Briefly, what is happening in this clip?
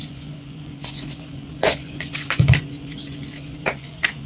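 Dyed SPRI gym chalk blocks breaking by hand: scattered small crisp cracks.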